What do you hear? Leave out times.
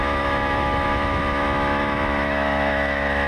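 Superbike engine heard from onboard at full race pace, its pitch climbing as it accelerates and stepping at each upshift down the straight.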